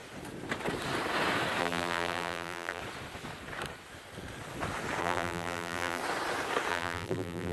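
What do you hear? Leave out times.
Wind rushing over the microphone of a moving skier, with skis hissing and scraping on groomed snow in several swells as the turns come and go.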